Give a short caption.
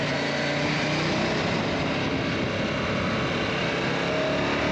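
KTM 790 Adventure's parallel-twin engine running at road speed under a steady rush of wind noise. Its pitch rises and falls several times as the throttle opens and closes through the bends.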